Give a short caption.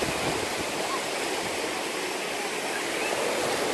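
Small waves washing up a sandy beach.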